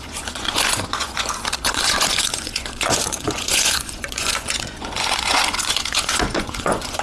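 Crisp hollow fried fuchka (panipuri) shells cracking and crunching as they are bitten and broken open by hand, a close, irregular run of sharp crackles and crunches.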